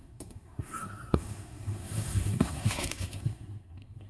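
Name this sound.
handling noise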